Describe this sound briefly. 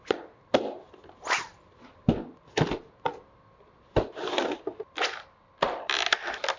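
Unboxing handling noises: a string of separate short knocks and taps as the art toy's cardboard box and packaging are handled.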